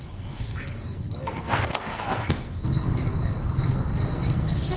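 Insects chirping in a steady, regular pulse over a low outdoor rumble, with a brief louder rush of noise about two seconds in.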